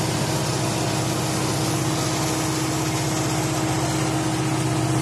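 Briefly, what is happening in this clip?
Union Pacific diesel locomotive's engine running in a steady, deep drone as the unit rolls alongside.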